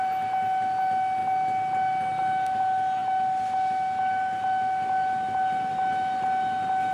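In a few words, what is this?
crossing alarm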